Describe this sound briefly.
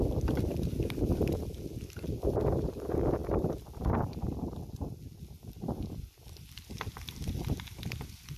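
Bacon and eggs sizzling in a frying pan over a wood campfire, with dense fine crackling from the pan and fire.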